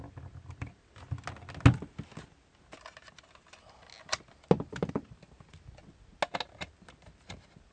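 Power cords and plugs handled at a wall outlet: a plug pulled out and another pushed into a plug-in power meter, giving a few scattered sharp clicks and knocks with some cord rattle between them.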